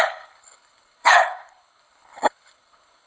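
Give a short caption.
Shih Tzu barking in short, sharp single barks with pauses between.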